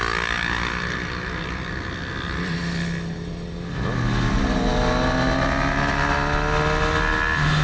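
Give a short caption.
Motorcycle engine heard from the rider's own bike, its pitch rising and falling again and again as it revs through the gears.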